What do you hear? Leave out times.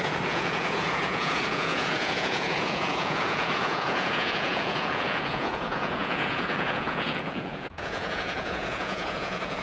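Two steam locomotives double-heading a passenger train.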